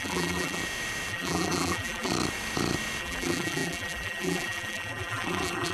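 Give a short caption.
Tuxedo cat purring close to the microphone.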